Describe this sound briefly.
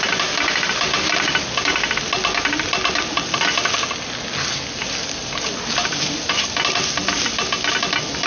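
A spatula scraping and tapping on a round tabletop griddle pan as fried rice is stir-fried, over a steady sizzle.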